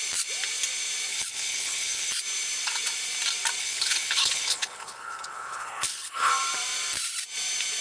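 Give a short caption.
MIG welder arc crackling and hissing steadily as joints in a frame of square metal tubing are welded.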